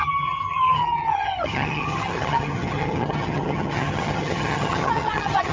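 A girl's long, high scream, sliding down in pitch and breaking off after under two seconds. It gives way to a steady rushing noise with faint voices as the ride swings.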